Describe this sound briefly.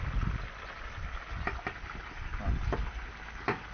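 Kitchen knife chopping red onions on a wooden cutting board.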